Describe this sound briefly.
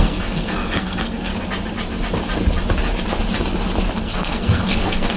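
Four-week-old corgi puppies scrambling about on towels and a pad in a wire crate.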